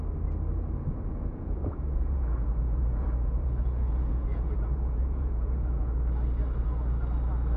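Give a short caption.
Car driving, heard from inside the cabin: a steady low drone of engine and tyres on the road.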